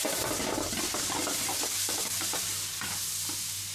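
Prawns sizzling and crackling in hot oil in a frying pan just after a splash of ouzo hits it. The spitting is busiest in the first second or so and then eases.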